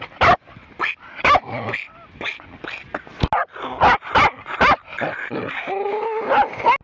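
Tibetan terrier barking excitedly at close range, a rapid, irregular string of sharp, loud barks, with a drawn-out whine near the end.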